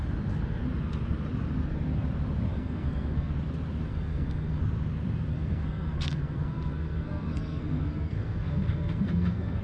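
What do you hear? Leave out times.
Steady outdoor background rumble.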